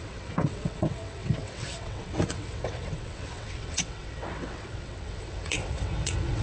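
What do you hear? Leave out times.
Scattered sharp clicks and light knocks from hand tools and a thin electrical cable being handled, with pliers working the cut end of the wire.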